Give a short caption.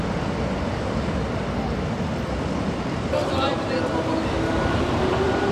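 Steady highway traffic noise with indistinct voices of people nearby.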